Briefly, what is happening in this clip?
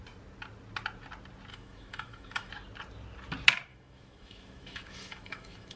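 Small precision screwdriver backing screws out of a solid-state drive's metal caddy: scattered light metallic clicks and taps.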